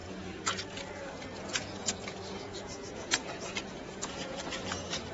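Near-quiet room tone with a steady low hum and scattered faint clicks and ticks, the sharpest about three seconds in.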